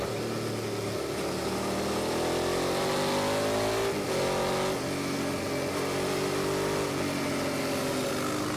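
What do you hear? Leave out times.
Suzuki SV650's V-twin engine pulling hard through the gears. Its pitch climbs and drops back at each gear change.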